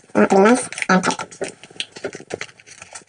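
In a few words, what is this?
tape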